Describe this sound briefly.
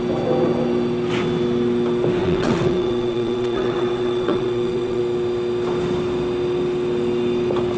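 Electric drive motor and gearbox of variable-speed power tank turning rolls running: a steady hum with a thin high whine, with a few sharp clicks.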